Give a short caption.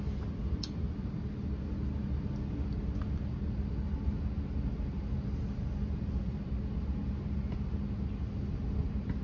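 Steady running rumble heard inside a moving Thameslink electric train.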